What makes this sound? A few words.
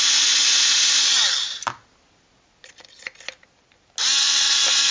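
cordless drill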